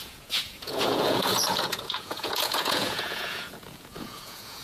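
Someone rummaging through a drawer of hand tools for a socket, metal tools clinking and rattling, loudest from about one to three seconds in.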